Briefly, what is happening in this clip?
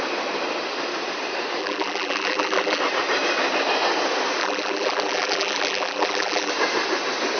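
Freight cars of a CSX manifest train rolling past at close range: a steady noise of steel wheels on rail.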